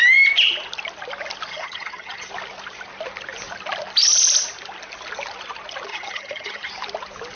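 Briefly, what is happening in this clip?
Kapas tembak singing over and over.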